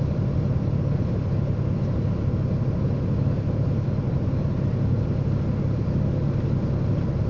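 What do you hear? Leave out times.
Caterpillar C13 ACERT diesel and ZF Ecomat automatic of a 2009 NABI 40-SFW transit bus heard from on board, running steadily.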